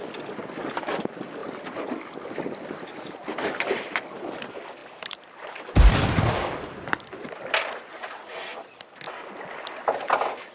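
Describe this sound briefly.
Water splashing and wind on the deck of a small fishing boat at sea.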